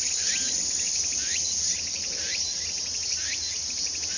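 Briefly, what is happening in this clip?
A chorus of insects.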